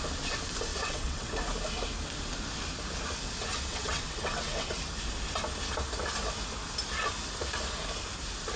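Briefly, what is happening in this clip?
Diced bacon sizzling as it fries and browns in a metal pot on a portable gas stove, with a metal spoon clicking and scraping irregularly against the pot as it is stirred.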